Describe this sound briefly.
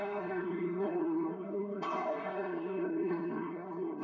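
Cast-steel church bells tuned E-flat, G-flat and A-flat (Bochumer Verein, 1925) swinging and ringing together in a peal, heard close up in the belfry.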